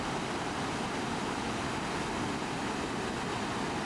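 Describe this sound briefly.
Waterfall plunging through a narrow rock gorge into a churning pool: a loud, steady rush of water.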